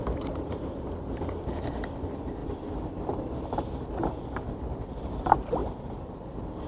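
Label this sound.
water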